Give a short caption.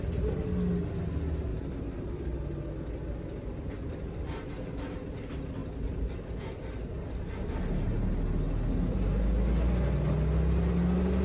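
Cabin sound of a 1986 MAN SL202 bus with a ZF Ecomat automatic gearbox on the move.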